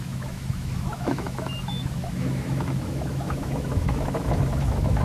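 Boat motor humming steadily at low speed, growing a little louder, with scattered soft clicks over the top.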